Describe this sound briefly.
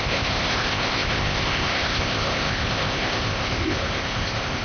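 Steady heavy rain pouring down.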